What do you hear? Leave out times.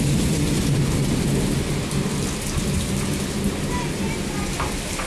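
Heavy storm rain pouring down with gusting wind.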